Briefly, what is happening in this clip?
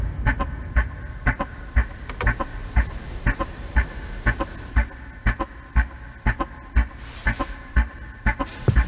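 Police car siren yelping fast.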